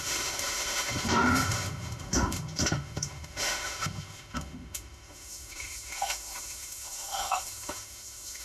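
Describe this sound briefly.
Water trickling from the tap of a plastic water jug into a steel bowl holding a raw chicken.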